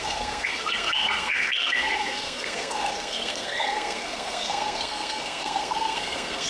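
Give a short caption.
Birds singing: a short burst of chattering notes.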